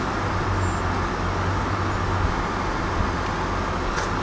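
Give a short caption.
Tow truck's engine running steadily while the truck moves, hauling a car on its wheel-lift, heard from inside the cab as a constant low hum and rumble.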